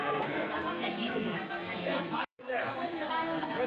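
Chatter of many people talking at once, broken by a brief silent gap about two seconds in.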